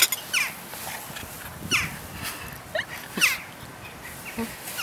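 Cutlery clinking against a china plate near the start, then a few short, falling high-pitched calls from an animal.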